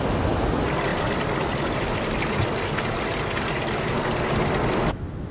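Seawater rushing and splashing: waves washing up against a groyne and a stream of water pouring through a gap in its rusted steel sheet piling, a steady loud rush that drops away sharply near the end.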